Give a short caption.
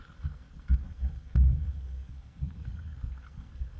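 Kayak paddling.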